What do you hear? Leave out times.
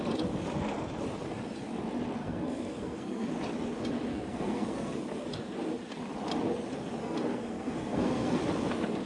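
Mountain bike riding down a dirt trail: tyres rolling over the ground with the bike rattling and clicking over bumps, the noise swelling and easing as the trail changes.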